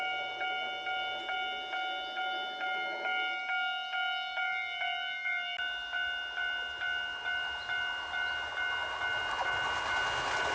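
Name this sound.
level crossing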